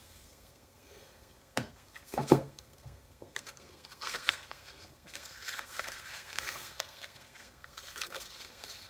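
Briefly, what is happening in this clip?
Paper scraps and card being handled and shuffled: on and off rustling and crinkling.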